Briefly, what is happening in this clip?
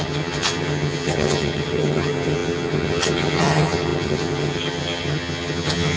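2007 Jeep Liberty engine idling steadily, heard from inside the cabin, with a few light clicks over it.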